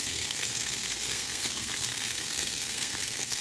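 Ground-level water jets of a splash pad spraying and splashing onto wet concrete, a steady hiss.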